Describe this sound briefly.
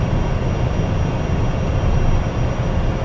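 Cockpit noise of an Embraer Phenom 100 light jet on approach: a steady, loud low rumble of airflow and its two turbofans.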